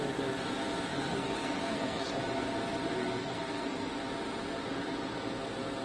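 Vertical milling machine running steadily, its spindle turning a drill bit set up to drill holes in an aluminium plate: an even mechanical hum with several steady tones.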